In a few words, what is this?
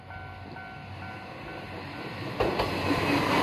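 train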